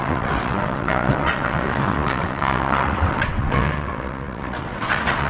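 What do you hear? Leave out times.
Hockey game noise: a steady rink din with sharp clacks of sticks and puck scattered throughout, and players' voices calling out.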